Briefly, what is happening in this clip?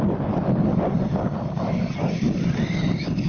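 Losi LMT radio-controlled monster trucks racing on dirt.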